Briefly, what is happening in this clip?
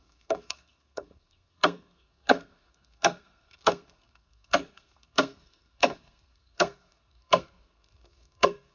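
A blade chopping into a thick green bamboo culm to cut a notch.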